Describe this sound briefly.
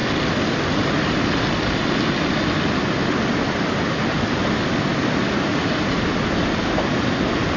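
Steady rushing of a flooded creek, with wind buffeting the microphone in low gusts.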